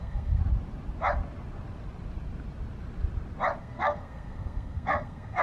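A dog barking: about six short single barks spread through the stretch, two of them coming in quick pairs.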